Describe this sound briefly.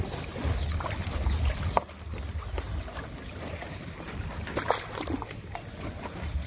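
Water sloshing and splashing as a fine-mesh net is gathered and lifted in shallow muddy water, with a few sharp splashes.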